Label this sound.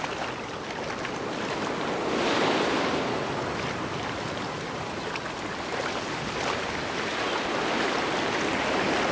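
ocean waves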